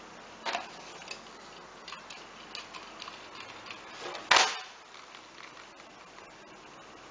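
Small clicks and handling noises from a hot glue gun and fabric as elastic is glued onto a felt hat, with a sharper click about half a second in and a louder knock about four and a half seconds in.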